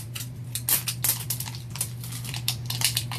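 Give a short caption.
Plastic wrapping being peeled and torn off Mini Brands capsule balls by hand: a run of short, sharp crinkles and clicks, over a steady low hum.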